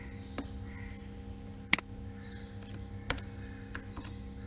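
Scattered clicks of a computer keyboard and mouse during code editing, about five spread across the few seconds, the loudest about two seconds in, over a faint steady hum.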